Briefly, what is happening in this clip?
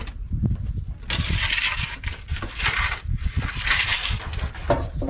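Irregular knocks, scrapes and clatter as freshly baked round loaves are taken from a wood-fired oven and set down on a wooden table, with a steady low rumble underneath.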